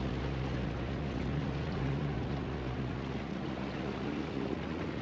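A dinghy's outboard motor runs at low speed with a steady hum, over the rush of water and wind. The motor's hum drops away about three seconds in as the dinghy slows toward the dock, leaving the water and wind noise.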